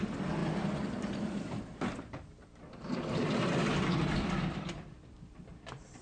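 Vertically sliding chalkboard panels being pushed along their tracks: two long sliding runs of a couple of seconds each, with a single sharp knock between them about one and a half seconds in.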